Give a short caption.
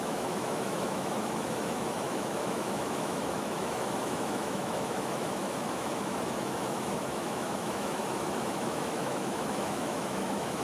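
Rice-mill machinery running with a steady rushing noise and a faint hum, as milled rice grains stream down a chute.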